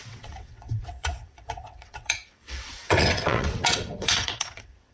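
Hands working the plastic and metal parts of an RC buggy's driveline and suspension: scattered clicks and rattles, busier for a second or so past the middle.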